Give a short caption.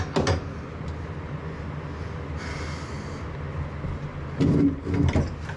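Irregular knocks and clunks of a jetski engine being wrestled up and out of its hull by hand, the metal engine bumping against the hull, coming in several clusters. A steady low hum runs underneath.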